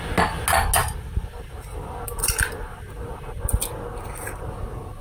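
An egg tapped sharply about four times against the rim of a glass bowl within the first second to crack it, then a few smaller crackles as the shell is pried apart.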